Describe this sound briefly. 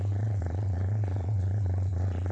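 A cat purring steadily in rhythmic pulses, close by, while its chin is stroked, over a constant low hum.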